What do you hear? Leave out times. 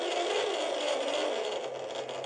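Myford metal lathe running under power for a screwcutting pass, the leadscrew and gear train driving the saddle as the tool takes another cut in the brass thread.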